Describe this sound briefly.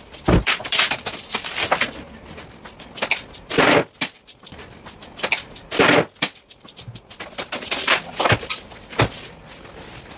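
Plywood shipping crate being pried apart with a hand tool, its stapled and screwed side panels worked loose: scattered sharp knocks and thuds.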